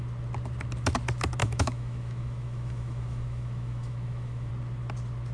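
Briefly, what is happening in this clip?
Typing on a computer keyboard, in two short runs of quick key clicks with scattered single clicks between, over a loud steady low hum.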